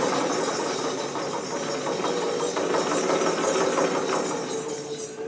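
Two Kandyan geta bera drums played in a fast, unbroken roll, a dense rattle of strokes that starts abruptly and tapers off just before the end.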